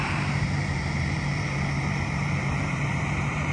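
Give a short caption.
Steady airport apron noise: the continuous roar and low hum of aircraft and ground equipment, with no single event standing out.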